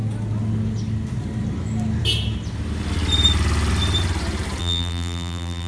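Motorcycle engine running close by and passing, loudest around the middle and fading toward the end, with a few short high chirps over it.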